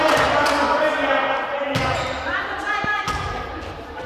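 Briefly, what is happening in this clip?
Basketball bouncing on a gym floor during a game, with players and spectators calling out almost throughout, echoing in the hall.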